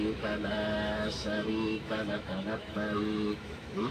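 A man chanting into a microphone over the bus's loudspeakers, in long held notes with short breaks between phrases, over the low rumble of the bus engine.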